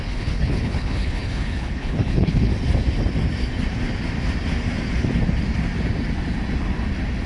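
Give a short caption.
Norfolk Southern coal train's hopper cars rolling past: a steady rumble of steel wheels on rail, with faint clicking as the wheels pass over the rail joints.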